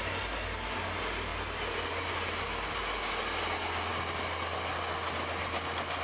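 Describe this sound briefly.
Passenger train passing, led by two VIA Rail EMD F40PH-2 diesel locomotives.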